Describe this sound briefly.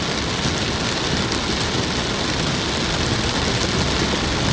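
Heavy rain pelting a car's windshield and roof, heard from inside the cabin as a steady dense patter, over the low hum of the moving car.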